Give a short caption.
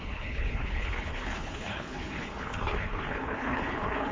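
City street traffic.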